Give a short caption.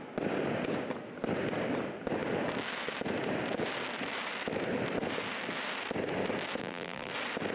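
A 200-shot consumer fireworks cake with 0.8-inch tubes firing a rapid, continuous barrage of launches and bursting breaks.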